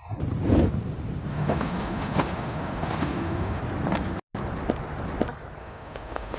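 Crickets chirping steadily in a night-time field, a continuous high trill over low rustling with scattered soft taps. The sound cuts out for an instant about four and a half seconds in.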